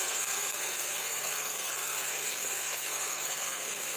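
Cut vegetables sizzling in hot oil in a wok: a steady hiss.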